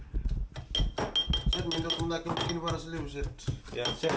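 Metal kitchen utensil clinking against ceramic bowls on a counter: a quick, uneven run of sharp clinks, each with a short ringing note.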